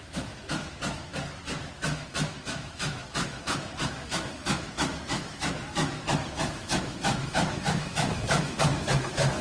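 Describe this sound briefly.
Victorian Railways K-class 2-8-0 steam locomotive K183 working a train through a station.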